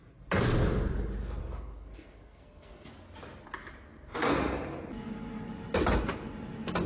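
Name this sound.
skateboard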